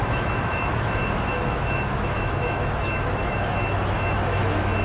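Diesel locomotives of an approaching CSX freight train heard from a distance as a steady low rumble and hum that grows a little near the end. Faint high chirps come and go over it.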